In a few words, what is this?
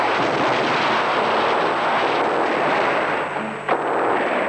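artillery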